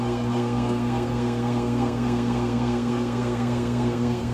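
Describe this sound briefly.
Top-load washing machine running with its drum turning under a heavy wet blanket.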